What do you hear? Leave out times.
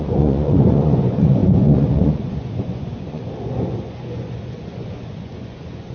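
A long roll of thunder.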